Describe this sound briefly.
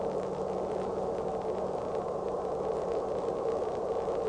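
Tugboat engine running with a steady drone and a constant hum under hiss, with no change in speed.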